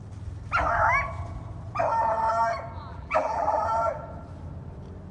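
Beagle baying three times in quick succession, each a drawn-out, ringing bawl of about half a second to a second: a hound giving voice while trailing a rabbit on its scent.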